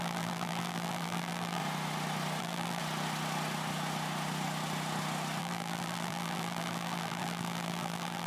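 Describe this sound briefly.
Powerland portable generator's single-cylinder engine running steadily on natural gas.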